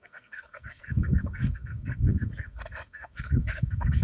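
Chukar partridges calling, a fast run of short clucking notes, several a second. From about a second in, a loud low rumble comes and goes in gusts over the calls.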